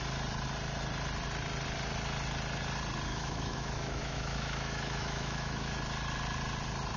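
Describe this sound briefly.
Texas Alligator 9DPE power weeder's engine running steadily under load while its rotary tines churn through the wet paddy mud.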